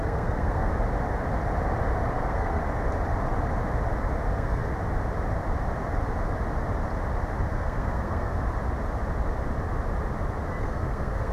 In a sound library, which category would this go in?
Soundscapes > Nature